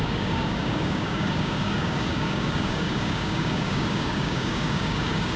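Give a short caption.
Steady drone of a running engine or motor.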